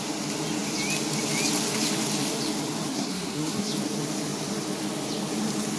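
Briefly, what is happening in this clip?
Wild honey bees buzzing around their large open comb: a steady low hum. A few short high chirps sound over it.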